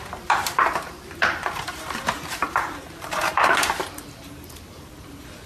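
Disposable aluminium foil roasting pan crinkling and clicking as it is gripped and shifted on the counter: a run of sharp crackles over about four seconds, the loudest near the end, then quiet.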